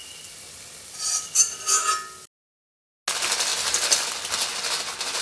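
Steel wire spider strainer clinking a few times against an iron kadai. After a brief cut, hot frying oil sizzles and crackles loudly.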